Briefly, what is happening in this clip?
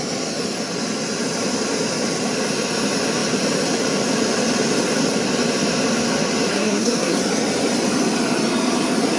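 MSR Pocket Rocket canister stove lit under a pot of water.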